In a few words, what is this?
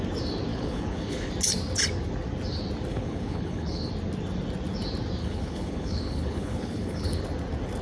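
hamster chewing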